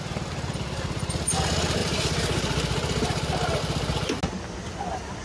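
A Vespa scooter's small engine running as it rides up close, its steady pulse growing louder about one and a half seconds in. A sharp click comes near the end, after which the sound drops.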